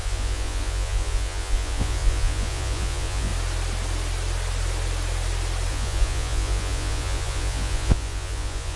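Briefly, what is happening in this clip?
Steady, loud hiss of static over a low electrical hum.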